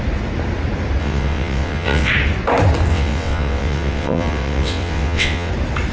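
Pool shot: the cue tip striking the cue ball and the balls clacking together, with the loudest knock about two and a half seconds in, another about a second and a half later, then a few lighter clicks.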